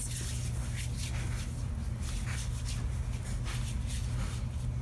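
Hands rubbing together to work in body cream: a soft, repeated swishing of skin on skin over a steady low hum.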